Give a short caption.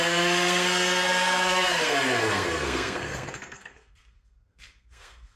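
Small two-stroke leaf-blower engine running at high revs.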